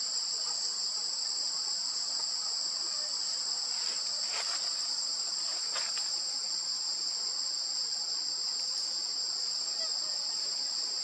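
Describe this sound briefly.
A steady, shrill insect chorus, one unbroken high-pitched drone with a thinner, higher whine above it, not changing in level.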